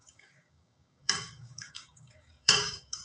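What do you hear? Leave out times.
Steel ladle clinking and scraping against a steel saucepan and a plastic tea strainer as hot agar agar liquid is scooped and strained, in scattered sharp clinks.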